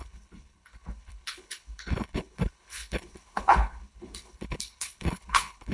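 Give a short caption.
Plastic housing of a Stihl MS210 chainsaw being handled as its rear handle assembly is worked loose: scattered light clicks and knocks.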